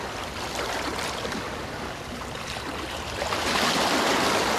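Sea water sloshing and lapping, with small splashes, and a louder surge of wash about four seconds in.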